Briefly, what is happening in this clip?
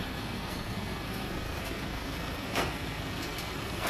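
Steady rumble and hiss of busy street-stall background noise.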